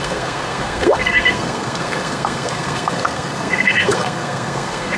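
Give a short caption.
Otter calls.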